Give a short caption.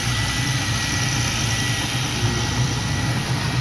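Komatsu D31P crawler bulldozer's diesel engine running steadily as it pushes dirt and rock fill.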